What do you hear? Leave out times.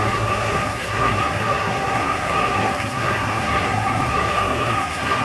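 Ship's engines and machinery droning steadily with a constant whine, as the vessel pushes through pack ice.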